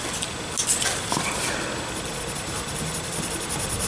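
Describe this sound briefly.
Prismacolor Premier coloured pencil scratching softly over thin book paper in short blending strokes.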